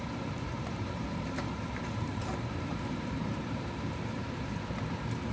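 Onions frying in a kadai over a steady low drone, with a few light clicks of a steel ladle against the pan.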